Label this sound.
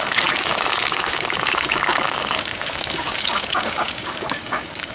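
duck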